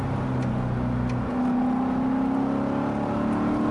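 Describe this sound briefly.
C7 Corvette Z51's 6.2-litre V8, fitted with an X-pipe, heard from inside the cabin while accelerating.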